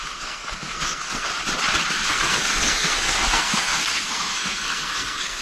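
Crunching and scraping over crusty, granular snow as a dead tree branch is dragged across it with footsteps alongside, getting louder about one and a half seconds in.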